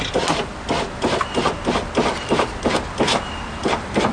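Rubber window run channel being pressed into the truck door frame's track by hand: rubbing, with a run of short sharp clicks, about two or three a second.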